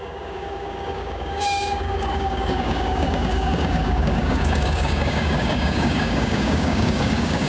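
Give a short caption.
2M62U twin-section diesel locomotive.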